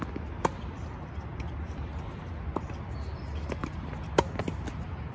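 Tennis rally: sharp racket strikes on the ball. The two loudest come from the near player about half a second in and about four seconds in, with fainter hits and ball bounces between them, over a low steady rumble.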